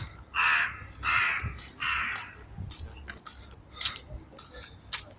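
A crow cawing three times in quick succession, harsh and drawn-out calls, followed by a few light taps.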